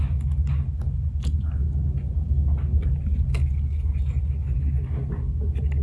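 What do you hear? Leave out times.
Small sharp clicks and faint scraping as a pick works inside the rear of a plastic GPEC2 ECM wiring connector, pushing the terminal's detent aside to free the pin.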